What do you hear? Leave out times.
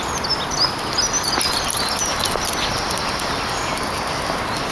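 Footsteps and small paw steps on a park path over a steady outdoor hiss, with birds chirping faintly.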